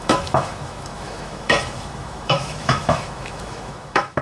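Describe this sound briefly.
Wooden spatula stirring cauliflower and potatoes in a nonstick saucepan: about a dozen irregular knocks and scrapes against the pot over a faint sizzle.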